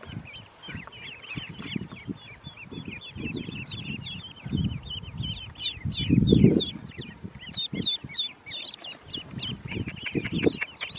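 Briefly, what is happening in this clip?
A crowd of newly hatched ducklings peeping: many short, high calls overlapping throughout.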